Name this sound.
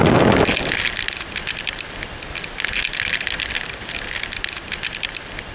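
wind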